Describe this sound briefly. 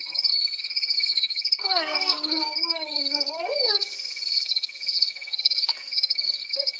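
Chorus of insects and frogs.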